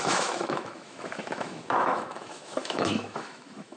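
Plastic rice bag crinkling, then two sharp knocks of kitchenware being set down, about a second apart.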